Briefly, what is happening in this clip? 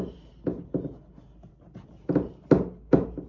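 Fingers pressing crumbly pie-crust dough against the sides of a metal baking tray, giving a string of irregular soft taps and knocks.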